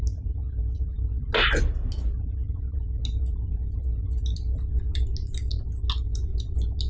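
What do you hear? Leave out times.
Plastic and metal parts of a BEIKE QZSD-999H tripod pan head being handled.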